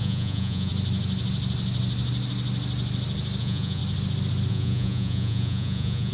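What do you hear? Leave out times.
A steady low machine hum, like a motor or engine running unseen, with a continuous high insect trill over it.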